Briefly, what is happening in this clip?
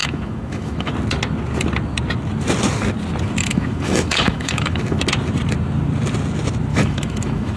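Scattered metallic clicks, clinks and knocks of hand tools and parts being handled while working in the engine bay.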